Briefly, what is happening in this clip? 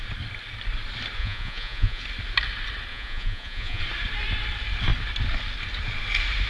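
Ice hockey skates scraping and gliding on rink ice, with a steady rumble of wind on the microphone from skating speed.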